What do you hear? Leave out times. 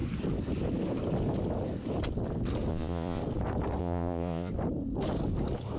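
Mountain bike riding fast down a dirt trail: wind buffets the microphone over the tyres rumbling on the ground, with frequent sharp clatters from the bike as it hits bumps.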